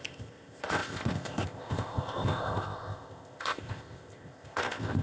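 Badminton rally: about half a dozen sharp cracks of rackets striking the shuttlecock at uneven intervals, with thuds of players' footwork on the court, over a faint arena crowd hum.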